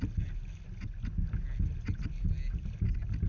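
Muffled low rumble with irregular knocks, several a second, from a Hobie Revolution 13 fishing kayak under way on small waves, heard through a GoPro's waterproof housing.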